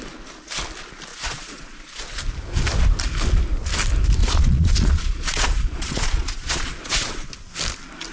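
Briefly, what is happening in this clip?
Footsteps crunching through thick dry fallen leaves on a forest trail, a steady run of crackling steps.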